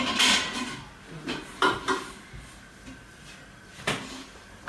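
A few sharp knocks and clatters of kitchen things being handled, the loudest near the end.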